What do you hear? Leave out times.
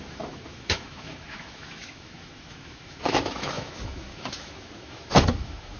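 Irregular light knocks, taps and rustles of a split-bamboo slat floor as a baby sits and crawls on it, some knocks louder and sharper than others.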